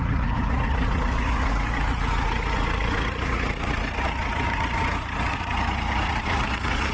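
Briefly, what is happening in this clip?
Renault Megane 1.9 dCi four-cylinder turbodiesel idling cold in −23 °C frost, after a hard cold start.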